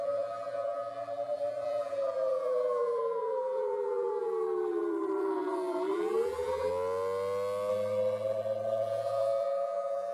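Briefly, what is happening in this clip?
Federal Signal Thunderbolt 1000T rotating mechanical siren sounding its wail signal.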